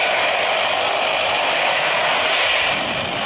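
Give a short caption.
Jet engines of a taxiing Citilink Airbus A320 running at idle: a loud, steady rushing drone.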